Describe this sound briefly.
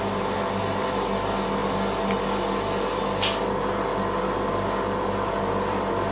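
Steady mechanical hum made of several steady tones, typical of a rolled-ice-cream machine's refrigeration unit running under its steel cold plate.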